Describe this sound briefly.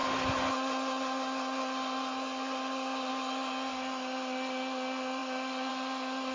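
Electric mixer grinder (mixie) beating raw eggs in its jar.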